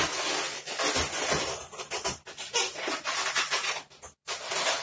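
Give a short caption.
Latex modelling balloons squeaking and rubbing against each other as they are twisted and bent into shape by hand, in a long string of irregular bursts.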